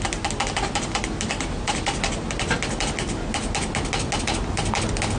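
Cotton-wrapped toothpick soaked in alcohol scrubbing a stain on a hard plastic action figure: a run of short scratchy strokes, about three to four a second, denser in the second half.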